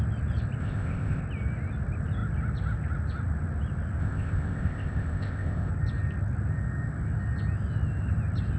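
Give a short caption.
Outdoor dawn chorus: many birds chirping and calling over a steady low rumble.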